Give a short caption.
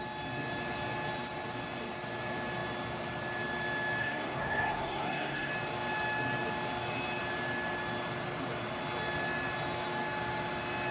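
AVID CNC router spindle driving a Slab Slayer surfacing bit as it face-mills a warped aluminum cylinder head flat. A steady rushing noise carries a constant hum, with higher whine tones that come and go as the bit moves across the head.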